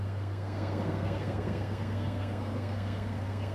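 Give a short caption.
Helicopter circling overhead: a continuous engine and rotor sound over a steady low drone.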